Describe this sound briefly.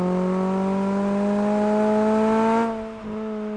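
Renault Clio 3 R.S. Cup's naturally aspirated 2.0-litre four-cylinder engine with an Akrapovič Evolution full exhaust, heard from inside the cabin under acceleration.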